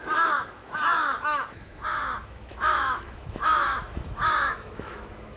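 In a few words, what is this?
crow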